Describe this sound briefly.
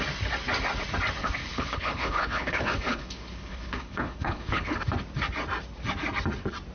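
A kitchen knife taps and scrapes irregularly on a wooden cutting board as onion is finely chopped.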